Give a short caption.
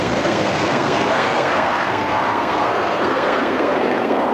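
Panavia Tornado's twin RB199 turbofans in afterburner through a take-off roll and climb-out.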